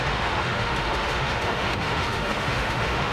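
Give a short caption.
Narrow-gauge steam train running, heard from aboard: a steady rumble and clatter of wheels on rail joints.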